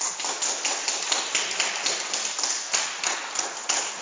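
Congregation applauding: many hands clapping at once, a dense irregular patter of claps.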